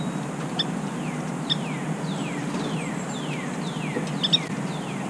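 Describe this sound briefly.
Northern cardinals calling.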